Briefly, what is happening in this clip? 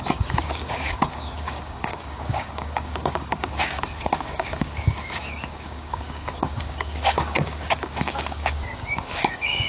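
Tennis ball struck by a racket and bouncing on an outdoor hard court during a rally: a string of sharp pocks at irregular intervals.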